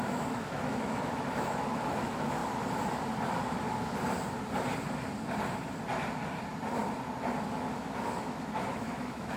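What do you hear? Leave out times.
Running noise inside a Toei Oedo Line 12-000 series linear-motor subway car travelling through a tunnel: a steady roar of wheels on rail.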